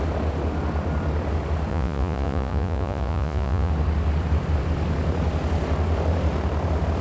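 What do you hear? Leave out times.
Piston radial engines of propeller warbirds running on the ramp, a loud steady rumble.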